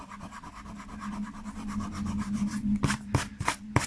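Eraser scrubbing rapidly back and forth on an old paper book page, rubbing out red pencil scribbles; the rubbing grows louder as it goes on, with a few sharp clicks in the second half.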